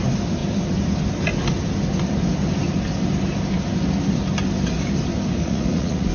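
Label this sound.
grill sizzle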